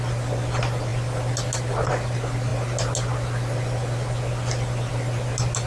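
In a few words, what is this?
computer mouse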